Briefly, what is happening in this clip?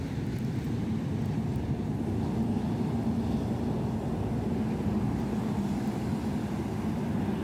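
Steady roar of wind and rough surf on an open beach, with wind rushing on the microphone.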